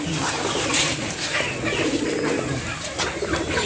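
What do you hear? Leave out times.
Birds cooing in the background while a goat eats from a steel bowl, its muzzle making scattered soft clicks and scrapes against the metal.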